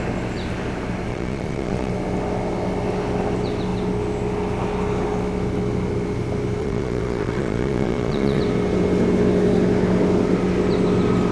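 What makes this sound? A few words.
boat engine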